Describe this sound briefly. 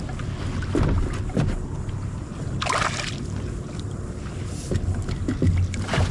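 A hooked fish being played and netted beside a small plastic jon boat.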